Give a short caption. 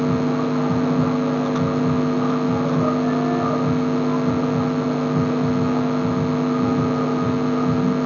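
Steady, faint electrical mains hum made of several steady tones.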